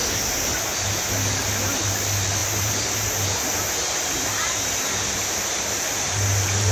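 Summer forest ambience: cicadas and other insects keep up a steady high drone, with a faster high pulsing call repeating about twice a second, over the even rush of a mountain stream. Low rumbles of wind or handling on the microphone come and go and swell near the end.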